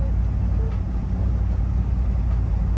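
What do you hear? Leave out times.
Chevrolet Express van cruising, heard inside the cab: a loud, steady low drone of engine and tyre noise on the road surface.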